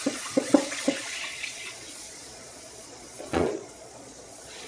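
Milk poured from a plastic jug in a steady stream into a cast iron skillet of flour and pan drippings for gravy. A few light clicks of the wire whisk against the pan come in the first second, and a single knock about three and a half seconds in.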